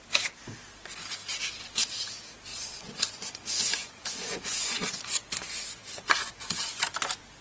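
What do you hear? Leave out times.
A sheet of origami paper being folded and creased by hand: intermittent rustling and rubbing of the paper, with a few short, sharp crease strokes.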